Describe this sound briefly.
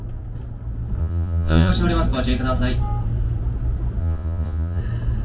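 Steady low rumble inside the cabin of the Nankai rapi:t train as it stands at a station.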